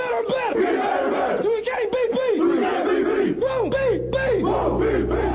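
Football team huddled together, many players shouting and whooping at once in a pregame battle cry. A steady low hum joins about three and a half seconds in.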